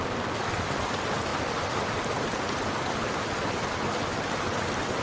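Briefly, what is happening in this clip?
Small mountain creek cascading over rocks: a steady rush of splashing water.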